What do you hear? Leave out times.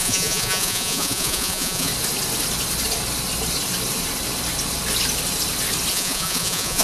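Kitchen faucet running into a stainless-steel sink as salted young radish greens are rinsed under it by hand, with small splashes and drips.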